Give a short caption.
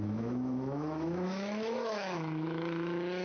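Supercar engines, a Lamborghini Huracán Performante's V10 among them, accelerating hard away one after another. The pitch climbs and drops back at each upshift, over and over.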